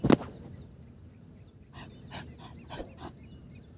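A person thrown over lands on a thin mattress laid on the ground with one sharp thud, followed by a few fainter knocks and scuffs as the bodies settle on the mat.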